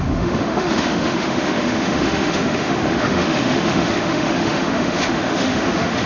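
Airliner rolling out on the runway just after touchdown, heard from inside the cabin: a steady, loud roar of jet engines and wheels on the runway. A brief thud comes right at the start.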